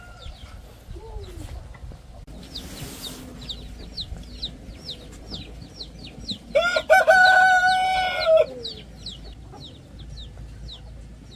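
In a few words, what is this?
rooster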